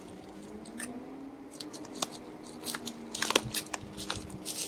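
Scissors snipping open a plastic bag, with scattered short clicks and crinkles of the plastic.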